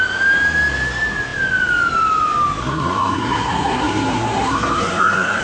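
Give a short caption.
Emergency vehicle sirens passing in street traffic. A short two-tone siren gives way to a slow wail rising and falling.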